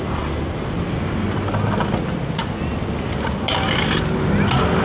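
Three sharp hard knocks, the last the loudest, with a few fainter ticks, over a steady low background rumble.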